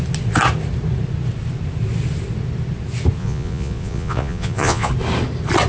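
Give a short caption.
A large batch of thick slime being stretched, poked and folded by hand in a bowl, giving irregular scattered clicks and pops as it is squeezed.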